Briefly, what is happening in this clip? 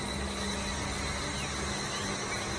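Diesel engine of a CASE single-drum road roller running steadily as the machine drives, with a faint steady high whine above the engine note.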